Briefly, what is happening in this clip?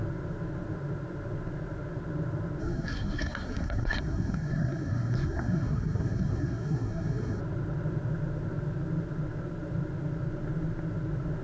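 A car driving, with a steady low engine and road rumble.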